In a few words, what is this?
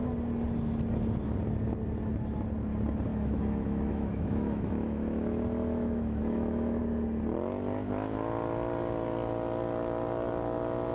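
ATV engine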